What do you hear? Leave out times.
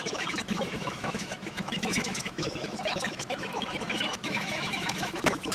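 Beef and onions in sauce sizzling in a frying pan, a steady hiss broken by frequent small crackles.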